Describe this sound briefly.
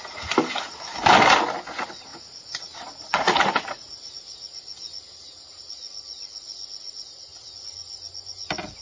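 Machete chopping a bamboo pole.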